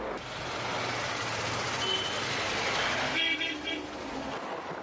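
Road and engine noise inside a moving van in city traffic: a steady rush that grows louder just under half a second in. About three seconds in, a vehicle horn sounds for about a second.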